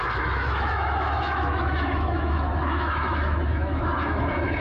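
Small jet engine on a jet-powered aerobatic glider, running steadily as the glider flies its display: a loud whine made of several tones that slide slowly down in pitch, over a low rumble.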